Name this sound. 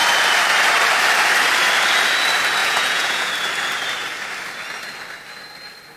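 crowd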